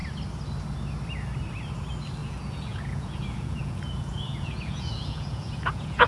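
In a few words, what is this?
turkey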